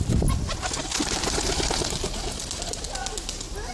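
A white peacock's fanned train rattling as it shivers its feathers in courtship display: a quick, irregular run of dry clicks, with a low thump about half a second in.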